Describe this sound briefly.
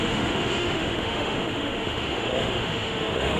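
Paramotor engine and propeller running steadily in flight.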